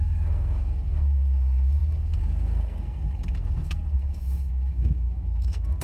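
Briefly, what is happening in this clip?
A 1968 MGB-GT's 1.8-litre four-cylinder engine, heard from inside the car, running with a steady low rumble while the car is turned into a parking spot.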